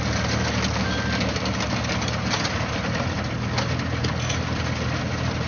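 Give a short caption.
A 2001 CAT 302.5 mini excavator's diesel engine running steadily as the machine tracks and turns.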